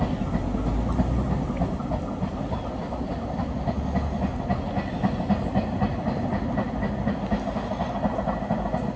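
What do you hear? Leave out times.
Electric passenger train running along the line: a steady rumble of wheels on rails with irregular clicks over the rail joints.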